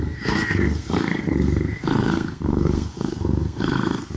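Oriental shorthair cat purring while being stroked with a grooming glove. The purr comes in even phases, about two a second, as the cat breathes in and out.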